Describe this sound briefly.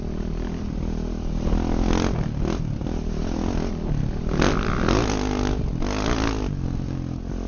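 2009 KTM 450 single-cylinder four-stroke dirt bike engine revving up and down while riding a rough dirt track.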